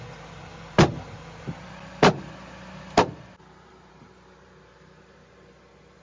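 Three sharp, loud knocks about a second apart, with a fainter one between the first two, over a steady hum that drops lower a little after halfway.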